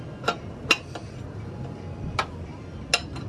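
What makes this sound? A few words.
V-band clamp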